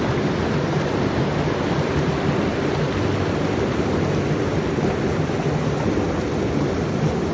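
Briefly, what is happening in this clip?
A partly frozen mountain stream rushing over rocks between shelves of ice, making a steady rush of water.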